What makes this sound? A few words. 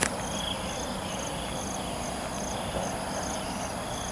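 insects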